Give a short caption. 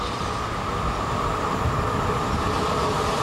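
Passenger train passing through a station: a steady hum as it approaches.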